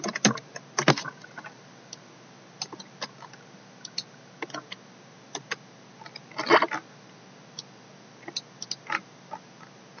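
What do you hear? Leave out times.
Typing on a computer keyboard.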